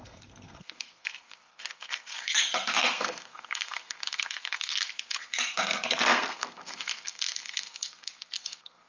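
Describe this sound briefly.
Dishes, a metal bowl, cutlery and glassware clinking and clattering on a table, in irregular bursts of sharp knocks and clinks.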